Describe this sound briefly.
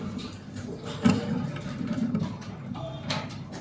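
Young parrots moving about in a wooden nest box: scattered scratches, scuffs and light knocks of feet and bodies on wood shavings and the box's boards.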